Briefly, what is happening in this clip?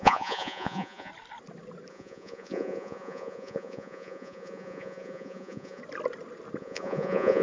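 Sea water heard underwater.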